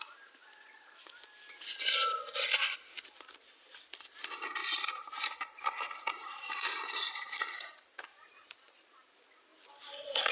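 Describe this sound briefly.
A sheet of paper being folded and creased by hand: rustling and crinkling in short bursts with brief pauses between.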